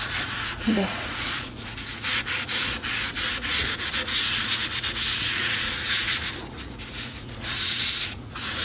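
A sponge scourer scrubbing back and forth over a greasy metal stovetop surface, making a hissing rub in repeated strokes with a few short pauses.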